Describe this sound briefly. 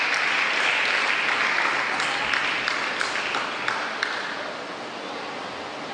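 Crowd applauding.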